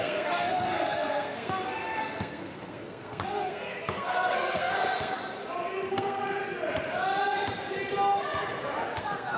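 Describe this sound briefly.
A basketball bouncing on a hardwood gym floor, with voices of players and spectators echoing in the large gym throughout.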